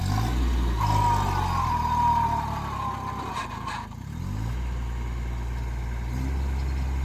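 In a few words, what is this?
tractor engine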